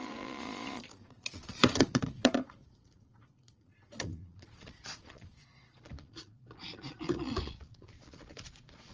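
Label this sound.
water pump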